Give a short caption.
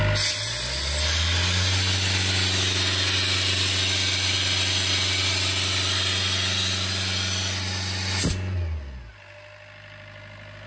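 Doosan 7/41 compressor's four-cylinder Yanmar diesel engine running steadily at idle.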